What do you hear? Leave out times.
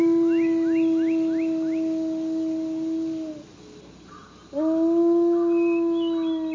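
Wolves howling.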